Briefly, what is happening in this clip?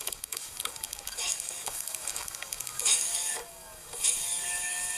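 Electric scooter ridden over rough asphalt: wind buffeting the microphone, tyre noise and the frame rattling with many sharp clicks.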